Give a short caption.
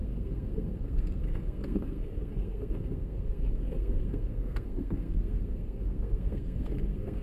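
Low, steady rumble inside the cabin of a 4x4 driving slowly over a rocky off-road track: engine running and tyres rolling over loose rock, with occasional clicks and knocks from the vehicle.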